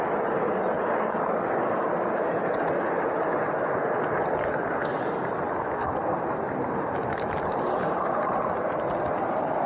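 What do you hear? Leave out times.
Steady rumble of a model train running on its track, heard from a camera riding on a flat wagon, with a few faint clicks scattered through it.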